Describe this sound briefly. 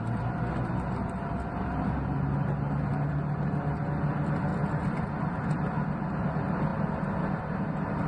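Scania K380 coach's rear-mounted DC12 06 inline six-cylinder diesel running, heard from inside the coach.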